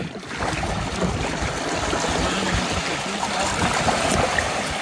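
Steady wash and trickle of shallow seawater lapping at the beach edge around kayaks run aground.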